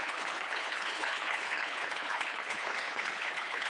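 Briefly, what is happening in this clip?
Audience applauding.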